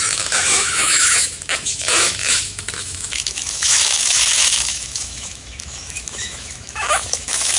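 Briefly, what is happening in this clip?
Clear plastic stretch wrap being pulled off its roll and wound around a tree trunk and a wooden plank.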